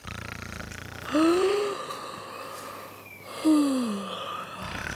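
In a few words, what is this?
snoring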